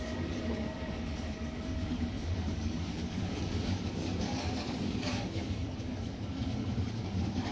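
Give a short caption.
Train running on rails: a steady rumble with a few clicks.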